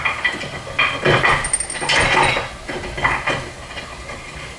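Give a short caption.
Irregular light metallic clinks and taps of a variable clutch assembly and its mounting screws being handled against a Predator 212cc engine as the screws are started by hand.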